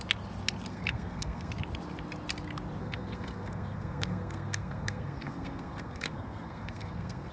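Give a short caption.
Screwdriver tightening screws into the metal crank housing of a Treasure Garden AKZ patio umbrella: a scatter of small irregular clicks and ticks over a faint steady low background noise.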